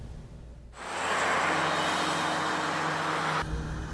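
Steady road traffic noise, an even rush of passing vehicles, starting about a second in after a moment of quiet room tone and cutting off abruptly near the end.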